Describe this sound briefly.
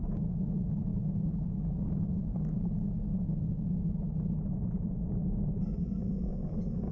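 Wind buffeting the microphone of a bike-mounted action camera, with gravel-bike tyres rolling over dirt and grass tracks at race speed.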